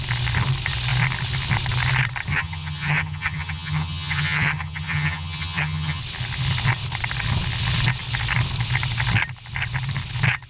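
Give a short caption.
Bass boat running fast through rough chop: the outboard's steady low drone under heavy wind buffeting on the microphone, broken by irregular hard jolts as the hull slams into the waves.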